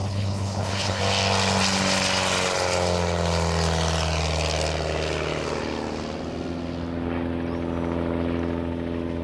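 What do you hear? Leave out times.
Starduster aerobatic biplane's piston engine and propeller at full power on a low, fast pass.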